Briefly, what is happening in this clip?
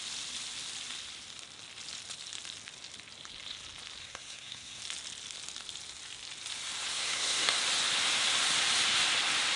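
Chicken pieces sizzling as they sear in a hot cast-iron skillet, with occasional clicks of a fork turning them against the pan.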